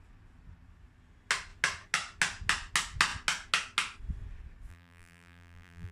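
A quick run of about ten sharp knocks, roughly four a second, from a tool being struck into wood to hollow out decayed wood in a bonsai trunk.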